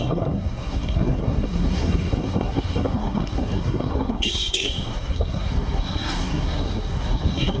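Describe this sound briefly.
Steady low rumble of a motor vehicle, such as a motorcycle, riding along, with wind on the microphone.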